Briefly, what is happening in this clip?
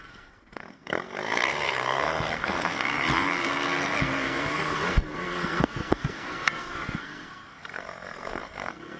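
Honda CRF450 motocross bike's single-cylinder four-stroke engine revving up and down as the rider accelerates and backs off around a dirt track.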